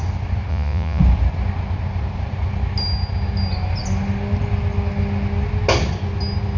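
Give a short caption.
Truck-mounted hydraulic crane running as it lifts a scrapped van.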